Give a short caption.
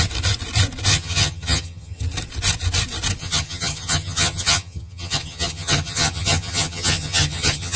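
Cauliflower being grated on a flat metal hand grater.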